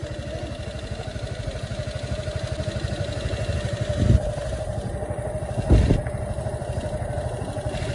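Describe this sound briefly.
Motor scooter engine idling steadily, a low even hum with a fixed pitch.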